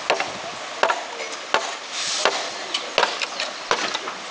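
A steady series of sharp clacks, a little under one and a half a second, as the wheels of a slow-moving narrow-gauge mine train roll over rail joints.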